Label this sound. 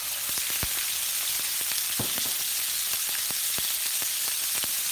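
frying meat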